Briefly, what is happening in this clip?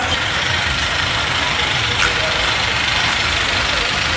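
Slow-moving tractor engines running in a crowded street.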